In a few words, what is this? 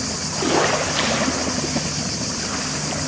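waves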